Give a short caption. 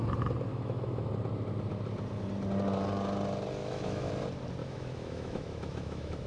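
Motorcycle engine under way.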